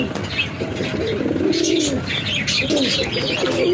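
Caged domestic pigeons cooing over and over, a series of low rolling coos that rise and fall.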